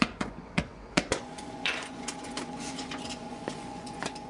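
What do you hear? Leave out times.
Clicks and taps of a metal tool prying at a mobile phone's casing and parts on a hard tabletop, irregular and scattered throughout.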